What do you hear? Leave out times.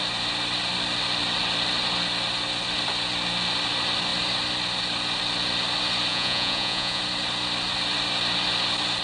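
Steady hiss and low hum of an old police dispatch tape recording during a long silence on the radio channel.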